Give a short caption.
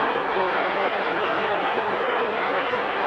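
Steady street noise of city traffic, with a W-class tram moving across the intersection.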